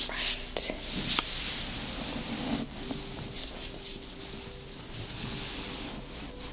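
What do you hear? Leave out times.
Close soft rubbing and rustling of a thick waffle-knit cotton blanket draped over the microphone, with a few light scratchy touches.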